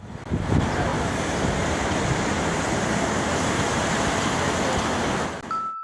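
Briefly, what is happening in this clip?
Steady road noise of a moving car heard from inside the cabin.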